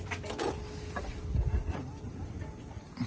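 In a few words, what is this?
clicks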